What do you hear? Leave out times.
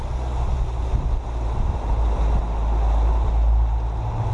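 Mercury four-stroke outboard motor running steadily at speed, with wake water rushing behind the boat and wind buffeting the microphone.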